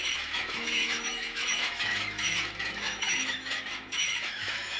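A row of brass prayer wheels being spun by hand one after another, rattling and clattering on their metal spindles in a quick, uneven run of clicks.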